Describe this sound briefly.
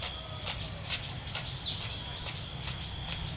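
Countryside ambience.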